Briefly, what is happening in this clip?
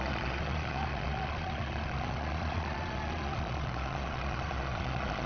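Tractor diesel engine labouring under heavy load as it pulls an overloaded trolley, its speed rising and falling.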